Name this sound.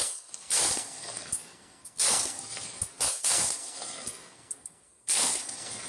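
gunshot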